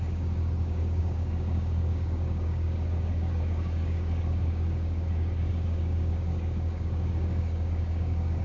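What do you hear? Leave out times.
A steady low mechanical hum that holds one pitch throughout.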